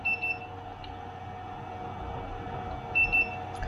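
Handheld infrared thermometer beeping twice, about three seconds apart, each time a short high double chirp, as it is triggered to read the surface temperature.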